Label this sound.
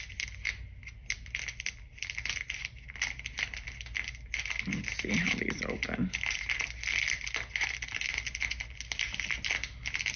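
plastic packaging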